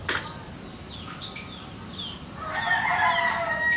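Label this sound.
rooster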